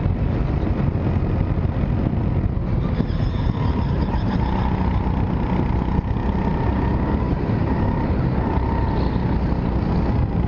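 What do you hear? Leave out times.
Go-kart engine running continuously under throttle as the kart laps an indoor track, heard from on board the kart.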